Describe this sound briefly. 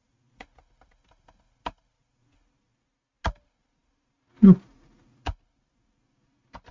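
Scattered keystrokes on a computer keyboard: single clicks and short runs of taps at irregular gaps, as code is typed and edited.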